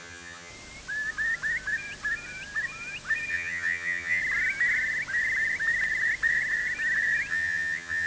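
Birds calling, many short overlapping calls that each rise quickly and then hold, starting about a second in and dying away about a second before the end.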